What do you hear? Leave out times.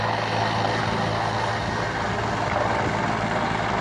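Rescue helicopter's rotor and turbine running overhead as it hovers, a steady drone with a low rotor beat that swells louder a few times.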